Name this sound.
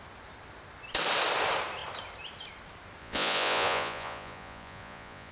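pistol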